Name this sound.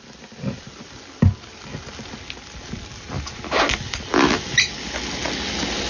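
laughter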